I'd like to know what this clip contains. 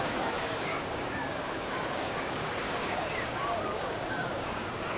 Summer beach sounds 1
Field recording of crowded beach in Bournemouth. Summer 2021 Children playing in waves. Jet skis in distance. From the West Cliff, Bournemouth. Recorded with hand-held Rode Videomicro and Zoom H4n Pro.
ambiance, Beach, children, cliff-top, field-recording, voices